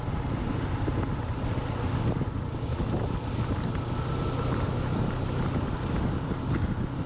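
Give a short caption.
Motorcycle engine running steadily while riding, with a continuous low hum that holds level throughout.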